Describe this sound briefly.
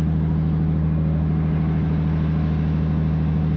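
Diesel engine of a slow-moving railcar train running steadily close by with a deep, even hum.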